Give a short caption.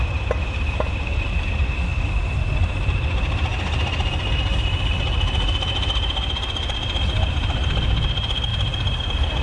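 Railway yard with English Electric Class 20 diesels idling.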